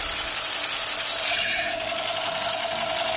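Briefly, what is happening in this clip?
Battery-operated toy machine gun firing continuously.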